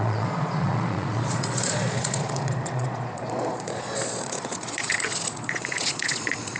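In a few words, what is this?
objects handled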